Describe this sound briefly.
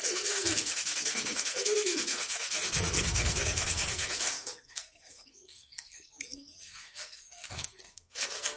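Sandpaper rubbed by hand over a rusty steel horn plate, scrubbing the rust off down to bare steel.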